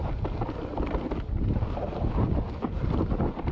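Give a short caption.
Wind buffeting the camera microphone of a mountain bike riding a forest dirt trail, mixed with the tyres rumbling over the rough ground and the bike rattling. It is continuous and uneven, rising and dipping with speed.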